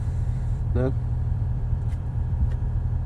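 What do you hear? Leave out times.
Caterpillar 980M wheel loader's diesel engine running steadily, a low even hum heard from inside the cab.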